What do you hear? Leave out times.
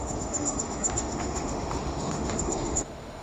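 Steady rushing of a swollen, flooded river.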